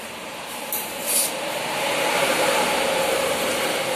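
A child slurping a long strand of instant noodles: one long, steady sucking sound that grows louder over the first couple of seconds and then holds.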